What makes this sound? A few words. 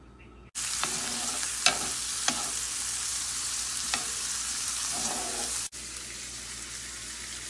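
frying food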